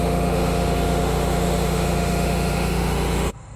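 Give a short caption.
Small gasoline engine of an Echo Bearcat hydraulic log splitter running at a steady speed.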